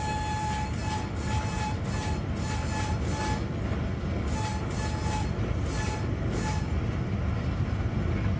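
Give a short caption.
Cab of an AGE-30 diesel-electric locomotive under way: a loud, steady rumble of engine and running gear, with a thin high tone that comes and goes several times.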